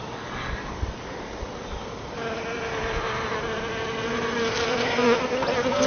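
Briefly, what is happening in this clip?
Flying insects buzzing around flowering rhubarb.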